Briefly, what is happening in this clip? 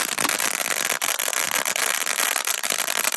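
Consumer crackling fountains burning.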